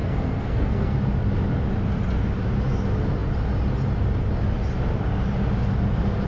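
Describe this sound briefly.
Off-road SUV driving over rough tundra, heard from a camera mounted on the outside of the body: a steady, loud engine and tyre rumble.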